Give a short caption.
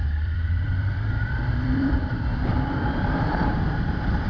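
Kawasaki ZX-10R's inline-four engine pulling hard under full acceleration.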